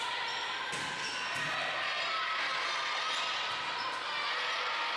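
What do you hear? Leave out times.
Volleyball rally in a gymnasium.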